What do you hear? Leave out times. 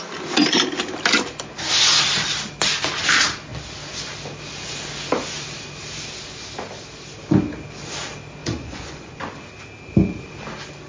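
Tap water running into a stainless steel sink while dishes are washed and rinsed, with clinks and clatter of dishes and utensils.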